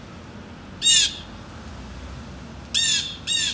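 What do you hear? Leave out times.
A blue jay giving six harsh, scolding jeer calls.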